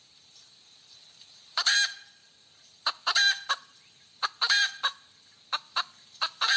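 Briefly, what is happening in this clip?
Hen cackling.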